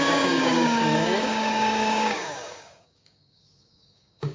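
Philips electric hand mixer running, its beaters churning a thick margarine-and-egg cookie batter in a stainless steel bowl; the motor whine drops in pitch about a second in and the mixer switches off and winds down at about two and a half seconds. Two sharp knocks near the end.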